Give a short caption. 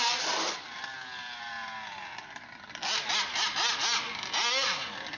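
HPI Baja 5T RC truck's 50.8cc twin-cylinder two-stroke engine revving in many short throttle bursts as it drives, the pitch rising and falling with each blip, with a few quieter idling stretches.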